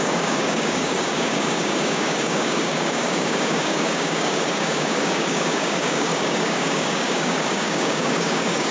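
Small waterfall pouring into a deep plunge pool on a mountain creek: a steady, even rush of falling water.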